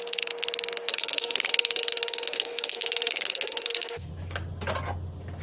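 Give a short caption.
A wooden spoon stirring and scraping a cherry tomato marinade in a stainless steel bowl.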